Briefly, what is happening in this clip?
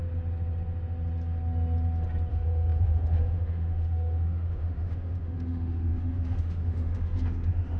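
Komatsu 931.1 forestry harvester running, a steady diesel rumble with a constant whine over it, broken by several brief knocks.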